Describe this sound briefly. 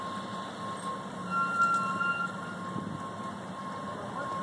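Dump truck backing up: its reversing alarm sounds a steady run of evenly spaced beeps over the diesel engine running.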